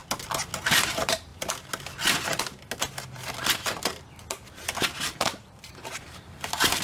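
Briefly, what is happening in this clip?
Thin aluminum sheet being bent and snapped by gloved hands into small tags, a few at a time: a run of irregular sharp snaps and clicks, with small metal pieces clicking onto the wooden bench.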